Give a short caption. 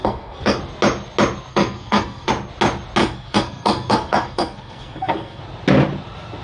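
Hammer driving a small nail through a metal mounting clip into a wall.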